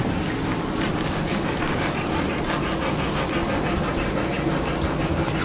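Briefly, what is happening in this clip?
Golden retriever mother panting softly while her two-week-old puppies suckle.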